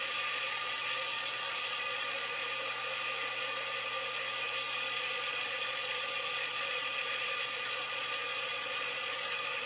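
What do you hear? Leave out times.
Magic Bullet blender motor running steadily, its blade grinding soaked almonds, water and dates into almond milk.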